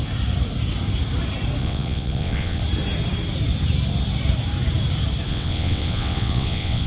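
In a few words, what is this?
animal chirps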